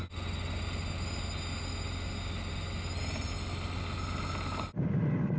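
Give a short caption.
Light helicopter in flight heard from inside the cabin: a steady low drone from the engine and rotor.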